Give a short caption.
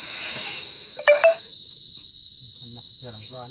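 Steady, loud insect chorus, one continuous high buzz.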